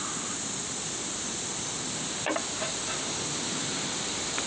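An aluminium drink can set down on a table with one sharp clink about halfway through, followed by a couple of faint ticks, over a steady high hiss.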